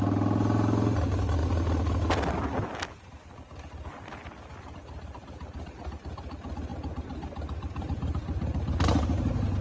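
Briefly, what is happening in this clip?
Kawasaki Vulcan 1600 Mean Streak's V-twin engine running under way, its note dropping out and resuming several times as the bike shifts and changes throttle, with gusts of wind noise on the microphone.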